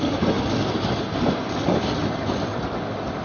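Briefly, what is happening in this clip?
Passenger coaches of a departing train rolling past at low speed, their wheels knocking irregularly over rail joints, with a thin wheel squeal that comes and goes.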